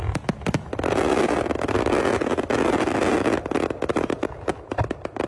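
Fireworks display going off: aerial shells bursting and fan cakes firing, in a dense stretch of rapid bangs and crackling in the middle, then a run of separate sharp reports near the end.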